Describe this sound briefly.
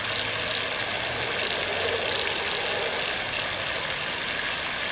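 Fountain jets spraying and falling back into the water: a steady hiss, with a low hum underneath that comes and goes.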